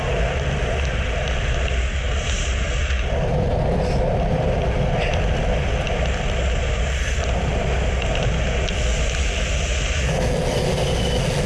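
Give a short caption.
Wind rumble on the microphone of a handlebar camera on a road bike moving at about 35 km/h.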